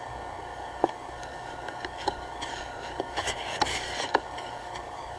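Camera handling noise over a steady recording hiss: scattered clicks, and a few short crunches about two and a half to four and a half seconds in, as the camera is moved over snowy ground.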